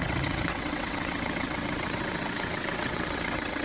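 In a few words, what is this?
diesel engine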